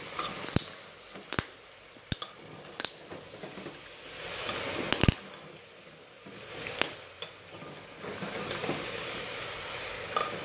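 Metal spoon stirring mutton frying in a pot, knocking and scraping against the pot's sides at irregular moments, over a sizzle that swells a couple of times. The meat is being fried with garlic-ginger and tomato paste.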